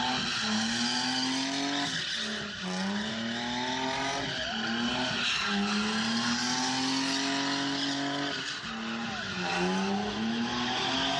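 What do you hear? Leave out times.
BMW E30 drifting: its engine revs up and down again and again while the tyres squeal and skid.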